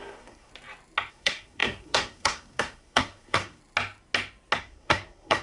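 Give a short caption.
A rustling noise.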